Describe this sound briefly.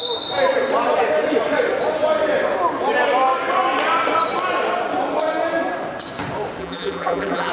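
Basketball bouncing on a hardwood gym floor, with people talking throughout and everything echoing in a large gym.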